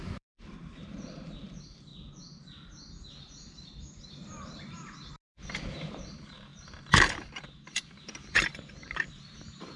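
Small birds chirping in a steady run of short high notes. From about six and a half seconds in, three or four sharp metal clicks and clinks as a small brass oil lantern is handled and opened up.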